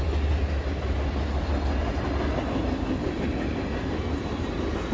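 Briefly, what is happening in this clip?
Freight train cars rolling past close by: covered hoppers, open-top hoppers, a centerbeam flatcar and tank cars. Their steel wheels make a steady loud rumble, with clattering as the wheels cross the rail joints.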